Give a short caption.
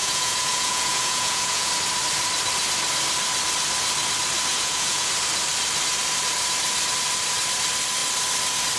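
Akyurek seed gravity separator running with a bean load: a steady, loud rushing noise from its fans and vibrating deck, with a steady high-pitched whine over it.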